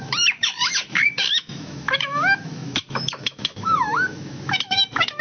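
Indian ringneck parrot chattering in short calls that glide up and down in pitch, five or six of them spread through, mixed with many sharp clicks.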